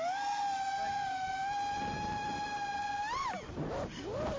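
FPV quadcopter motors and propellers whining at a steady high pitch. About three seconds in, the pitch jumps up and then sweeps steeply down amid a rush of air as the throttle is punched and cut for a dive. The whine picks back up near the end.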